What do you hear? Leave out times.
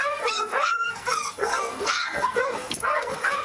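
A litter of three-week-old Catahoula leopard dog puppies crying, a dense chorus of many short, high cries overlapping without a break.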